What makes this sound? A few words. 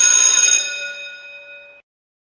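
alarm clock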